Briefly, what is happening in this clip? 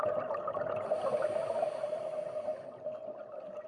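Underwater sound of scuba breathing: exhaled regulator bubbles gurgling and bursting at intervals.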